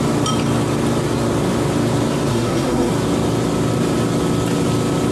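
Steady mechanical hum of an appliance running, with a faint metallic clink of chopsticks against the metal grill pan about half a second in and a few light ticks.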